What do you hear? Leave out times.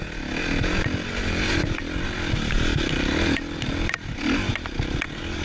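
Dirt bike engine running under load.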